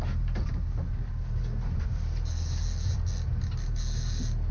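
Outboard motor of a trolling salmon boat running steadily with a low rumble. From about two and a half seconds in come three short bursts of high hiss.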